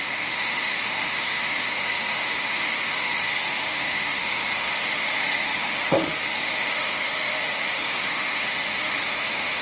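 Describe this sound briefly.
Vertical bandsaw mill running, its band blade cutting lengthwise through a teak log with a steady high whir.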